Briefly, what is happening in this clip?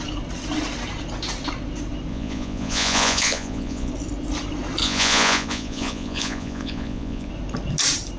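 Close-miked eating of juicy pickled fruit dipped in chili-salt.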